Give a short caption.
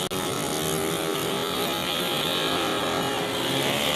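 Several small racing motorcycle engines at high revs, their pitches overlapping and rising and falling as the bikes accelerate through the corner and pass.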